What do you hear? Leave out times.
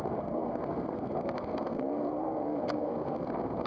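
Dirt bike engine revving up and down continuously as it is ridden hard off-road.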